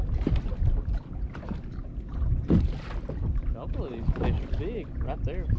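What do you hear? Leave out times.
Wind buffeting the microphone and choppy lake water lapping against a bass boat's hull, with scattered small knocks and clicks.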